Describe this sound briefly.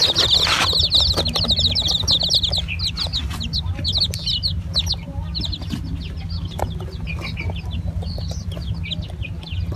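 A brood of young chicks peeping.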